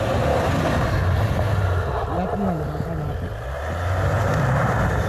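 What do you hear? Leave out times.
Pickup truck engine revving in two surges as the truck pushes through deep snow, with the hiss of tyres churning snow over it.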